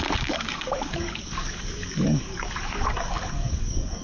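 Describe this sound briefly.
Shallow seawater splashing and sloshing underfoot and by hand.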